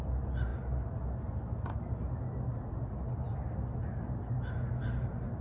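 Outdoor lakeside ambience: a steady low rumble with a few faint bird calls, once near the start and a few times about five seconds in, and a single sharp click about two seconds in.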